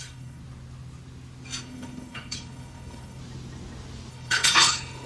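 Metal clinks and knocks from a steel pry bar levered against a motorhome's front wheel and suspension, checking the joints for play: a few sharp clinks, with the loudest cluster about four and a half seconds in. A steady low hum runs underneath.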